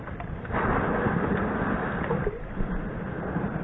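Water splashing and sloshing in an ice-fishing hole as a brook trout is released back down it, a rough rushing noise that swells about a second in.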